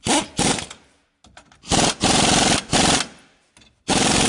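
Impact wrench hammering in about six short bursts as it runs nuts down onto a leaf-spring U-bolt, fastening a track system's rear limiting bracket.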